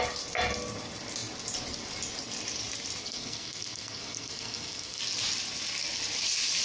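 Flour-coated cubes of braising steak sizzling as they go into hot olive oil in a Dutch oven, with two sharp knocks about half a second apart near the start. The sizzling grows louder near the end as the meat is stirred in the oil.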